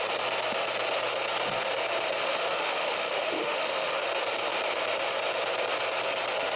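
Steady hiss of radio static from a ghost-hunting spirit box, a sweeping radio, played through a small external speaker.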